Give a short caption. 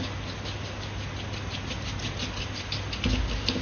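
A thin stick scratching and tapping inside a small plastic cup of silicone as it is stirred.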